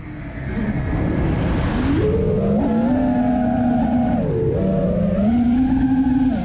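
FPV quadcopter's brushless motors and propellers whining in flight, over a low rushing noise. The pitch climbs steeply about two and a half seconds in, dips briefly twice and comes back up, following the throttle.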